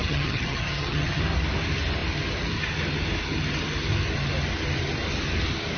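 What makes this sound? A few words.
engine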